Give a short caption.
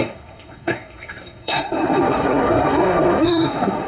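A spoon clinking a few times against a glass mixing bowl.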